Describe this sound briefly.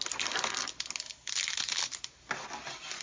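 Plastic packaging being crinkled and torn by hand.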